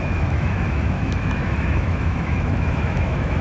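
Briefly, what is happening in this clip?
Jet engines of a twin-engine wide-body airliner on final approach: a steady rumble with a faint high whine above it.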